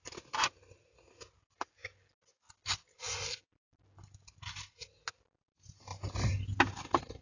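Close-up eating sounds of ice cream taken off a spoon: a scatter of short smacks, clicks and scrapes from the mouth and spoon. A denser rustling builds near the end.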